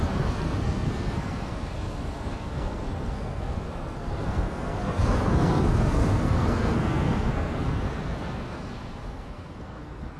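Steady rushing wind noise on the microphone, swelling about five seconds in and then fading out near the end.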